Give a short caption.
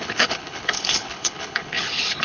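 Scattered clicks and knocks of tools and parts being handled on a workbench.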